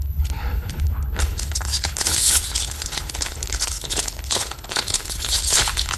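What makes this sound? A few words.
booster pack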